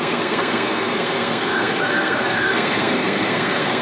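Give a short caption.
Steady running noise of a Brush Class 47 diesel locomotive heard from down the line in a tunnel.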